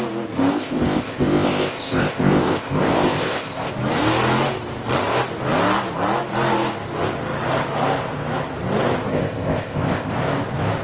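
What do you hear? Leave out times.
Off-road race buggy engines revving hard, the pitch rising and falling over and over as the buggies work over rough, rocky terrain.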